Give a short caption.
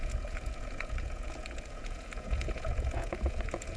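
Underwater ambience picked up by a submerged camera: a low rumble of moving water with scattered clicks and crackles, over a faint steady hum.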